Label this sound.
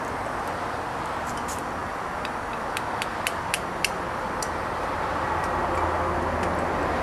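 tongs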